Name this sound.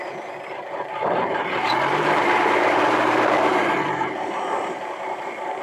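forklift engine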